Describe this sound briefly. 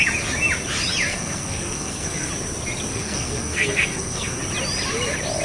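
Birds chirping all around, many short high chirps throughout.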